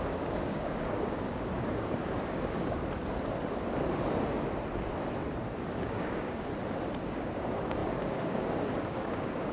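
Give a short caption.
Steady rush of rough surf and wind, with wind noise on the microphone.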